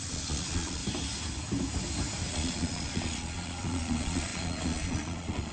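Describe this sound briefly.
Sydney Trains Waratah double-deck electric train running past close by into the platform.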